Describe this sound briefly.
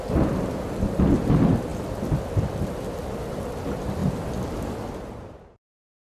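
Thunderstorm sound.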